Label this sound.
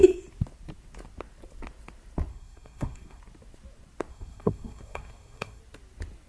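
cat play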